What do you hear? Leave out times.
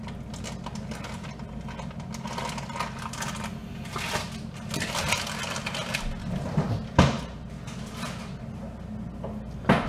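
Food packages handled and put into a refrigerator: rustling and small knocks and clicks over a low steady hum.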